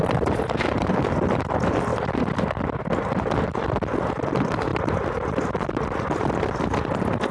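Golf cart driving along a road: a steady rumble of the cart and its tyres, with wind buffeting the microphone and frequent small rattles and knocks.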